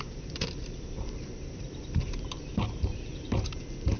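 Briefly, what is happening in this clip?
Outdoor boat ambience.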